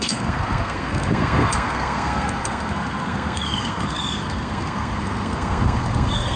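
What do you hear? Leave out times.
Outdoor ambience with a bird chirping again and again in short runs of two or three notes.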